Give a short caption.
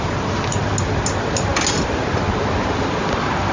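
Scattered clinks and snips of steel scissors and metal utensils against stainless steel bowls and trays, about a dozen short sharp strikes, over a steady low hum.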